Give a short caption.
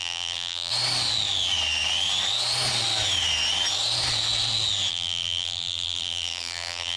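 Electric hoof-trimming grinder cutting a cow's hoof.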